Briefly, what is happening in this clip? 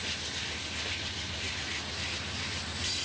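BNSF freight train passing close by: diesel locomotives and loaded flatcars, with steel wheels rolling on the rails.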